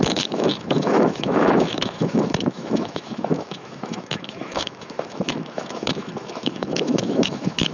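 Riding a cantering horse, heard from the saddle: a run of irregular clicks and knocks from the gait and the jostled handheld recorder, with a short rush of noise about a half to one and a half seconds in.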